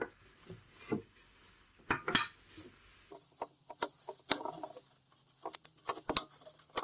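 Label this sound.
wood stain tin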